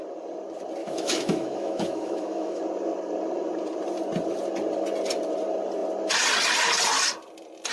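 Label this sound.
starter motor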